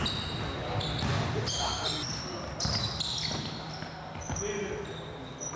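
Pickup basketball on a hardwood gym floor: many short, high sneaker squeaks and the ball bouncing, with players' voices in the background of a large echoing hall.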